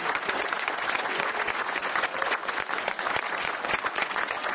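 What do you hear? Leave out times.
A crowd applauding steadily: many hands clapping at once, without a break.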